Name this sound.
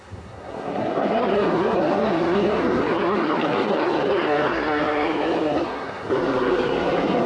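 truck engine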